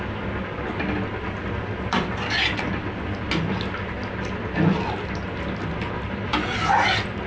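Steel spoon stirring vegetables through a simmering coconut-milk curry in a kadai: several scrapes and clinks against the pan over a steady hiss, the longest scrape about seven seconds in.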